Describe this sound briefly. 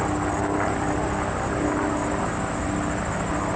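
Light single-engine airplane's piston engine running at a distance, a steady drone, with a thin steady high-pitched tone above it.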